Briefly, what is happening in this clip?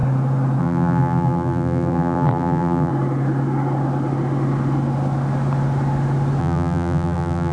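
Steady engine drone of an unseen vehicle.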